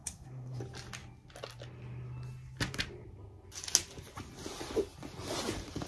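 Paper wrapping rustling and crinkling as a rolled diamond painting canvas is unrolled by hand, starting about two and a half seconds in with sharp little crackles. Before that, a faint low hum and a few light taps.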